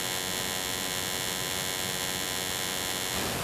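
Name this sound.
hum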